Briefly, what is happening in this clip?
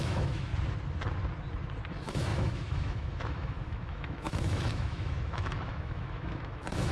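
Fireworks display.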